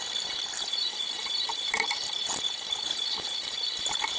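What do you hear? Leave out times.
Hand tools clicking and tapping against wood and the workbench, scattered light knocks over a steady high hiss.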